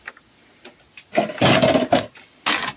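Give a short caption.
Packaging being handled.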